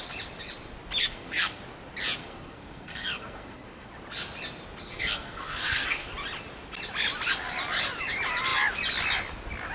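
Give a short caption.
Birds chirping and calling, many short high calls overlapping one another, with a few brief lulls.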